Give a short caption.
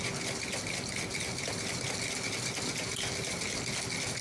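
Metal cocktail shaker shaken hard and fast, with watermelon chunks, a whole lime and vodka knocking inside in a rapid, even rhythm. The shaking is meant to break the watermelon up.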